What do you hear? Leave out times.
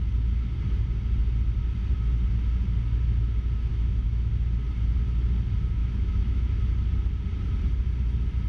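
Cessna 150's four-cylinder Continental O-200 engine and propeller running steadily in flight, mixed with wind rush over a camera mounted under the wing.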